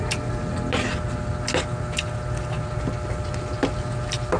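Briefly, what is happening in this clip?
Eating sounds: irregular sharp clicks and smacks from a wooden spoon scooping rice off a plastic tray and from chewing.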